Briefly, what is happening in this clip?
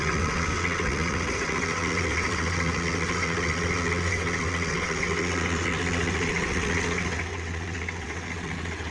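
Kubota DC-70G combine harvester's diesel engine running steadily as the tracked machine drives through a soft, wet rice field.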